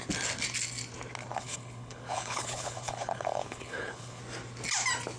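Scattered soft rustles, taps and clicks of a dog playing with an elastic toy on a carpeted floor, mixed with handling noise from the camera. A brief, sharper sound stands out about five seconds in.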